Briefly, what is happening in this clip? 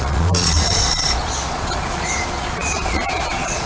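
Garden birds calling.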